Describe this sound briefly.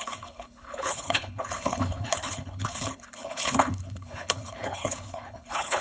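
Irregular scraping and rubbing as a fountain pump's power cord is handled and pushed against the concrete fountain base, with low knocks now and then and a faint steady hum underneath.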